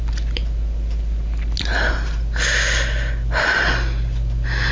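A woman breathing heavily: four long breaths or sighs in a row, the third the loudest, over a faint steady low hum.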